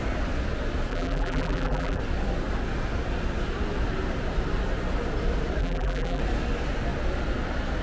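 Steady city traffic noise: an even, unbroken rumble of passing vehicles, heaviest in the low end.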